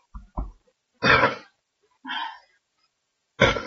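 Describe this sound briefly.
A man breathing out heavily several times, sighing and puffing.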